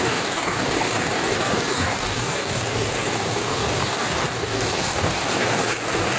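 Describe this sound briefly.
Mountain-fed creek water running over its bed, a steady continuous rush.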